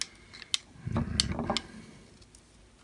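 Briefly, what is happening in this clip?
Scattered small clicks and taps as a folding knife's handle and lock parts are handled and worked apart.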